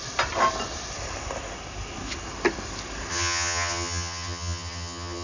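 Sardines in kudampuli (Malabar tamarind) water sizzling in a hot clay pot, a steady hiss that swells louder for about a second midway. A few light clicks sound through it.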